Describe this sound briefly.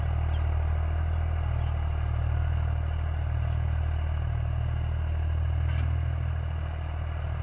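Ghazi tractor's diesel engine running steadily under load while pulling a disk harrow through soil, with some clatter from the harrow.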